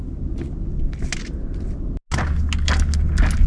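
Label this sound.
footsteps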